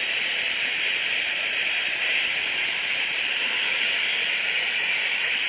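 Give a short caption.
Loud, steady hiss of steam escaping from the open cylinder drain cocks of LNER Peppercorn A1 Pacific steam locomotive 60163 Tornado.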